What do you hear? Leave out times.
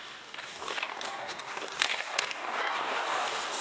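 Ice hockey skates scraping and carving across the ice in swelling rushes, with several sharp cracks of sticks shooting pucks and pucks striking the goalie.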